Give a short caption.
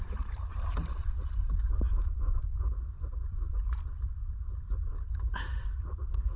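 Wooden paddle dipping and splashing alongside a small outrigger boat.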